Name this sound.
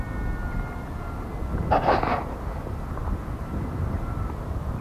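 model plane motor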